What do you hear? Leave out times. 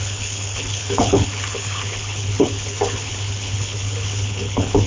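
Cut okra being stirred into frying onion-tomato masala in a kadhai: a steady sizzle.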